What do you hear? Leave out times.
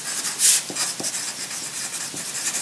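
Pen writing on a paper worksheet: faint short strokes and scratches as words are written.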